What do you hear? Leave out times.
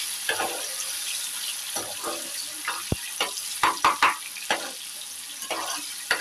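Chopped onion and tomato sizzling in hot oil in a frying pan, with a metal slotted spoon scraping and knocking against the pan as it is stirred.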